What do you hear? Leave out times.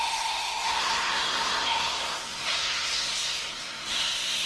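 Large steam locomotive moving off slowly, steam hissing from its open cylinder drain cocks in three long gusts.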